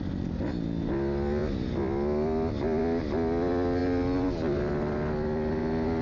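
Pit bike's 160cc KLX-type single-cylinder four-stroke engine, converted to a four-valve head and tuned, pulling hard under load. It revs up and drops back several times, holds a steady pitch for a couple of seconds, then climbs again near the end.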